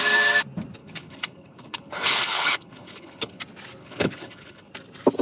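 Cordless drill-driver whirring in two short bursts about two seconds apart, backing out the screws that hold the actuator onto a coolant valve. Light clicks and knocks of handling the part follow near the end.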